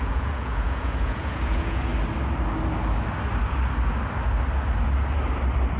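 Wind buffeting the microphone: an uneven low rumble over a steady rush of outdoor noise.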